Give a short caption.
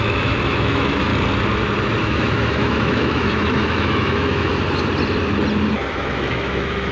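Diesel engines of farm tractors and a wheeled excavator running steadily.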